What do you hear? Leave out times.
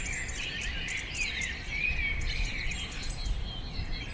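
Outdoor nature ambience: a dense chorus of many small birds chirping and twittering without pause, with insects trilling in short bursts at a higher pitch and a low rumble underneath.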